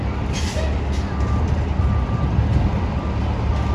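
Diesel engines of parked fire trucks idling in a steady low rumble, with a vehicle's backup alarm beeping on and off over it.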